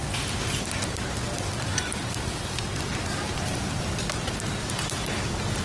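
Charcoal fire crackling under a grill of areolata sea snails, with a handful of sharp pops scattered over a steady background noise.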